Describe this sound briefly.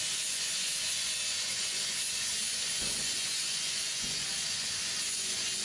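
Electric angle grinder running with its disc pressed against a metal bar, a steady high-pitched grinding noise with a faint motor whine under it.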